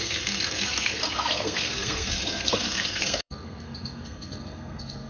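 A kitchen tap running, water pouring and splashing as a mango is rinsed under it. About three and a half seconds in it cuts off abruptly, leaving a faint outdoor background.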